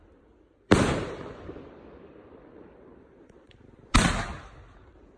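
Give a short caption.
A 30 mm crash-ball mortar firework cake firing.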